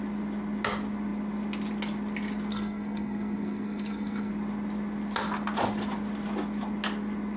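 An egg tapped sharply on a stainless steel mixing bowl and cracked, then a few lighter knocks and clatters of kitchen handling, over a steady low hum.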